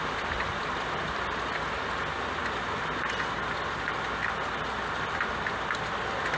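Rain falling on a window: a steady hiss of rain with a few sharper drops ticking on the glass in the second half, over a faint low rumble.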